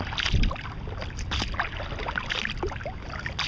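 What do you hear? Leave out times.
Sea kayak being paddled at a steady pace.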